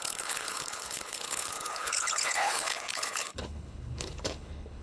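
A ratchet on a long extension working the bolts of a Jandy variable-speed pool pump: scattered clicks with a long, thin squeal that slowly falls in pitch. About three and a half seconds in the sound cuts off abruptly to a low hum with a few faint knocks.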